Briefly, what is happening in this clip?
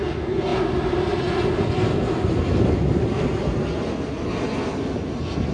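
Boeing 737-800 jet airliner's twin CFM56-7B turbofans on final approach, passing low overhead.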